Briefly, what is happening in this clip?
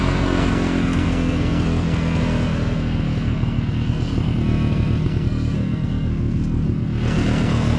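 Yamaha Bravo snowmobile's single-cylinder two-stroke engine running under way.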